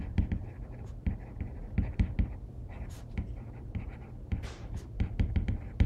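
Stylus tip tapping and sliding on a tablet's glass screen during handwriting: faint, irregular taps with a couple of longer scratchy strokes about two and a half and four and a half seconds in.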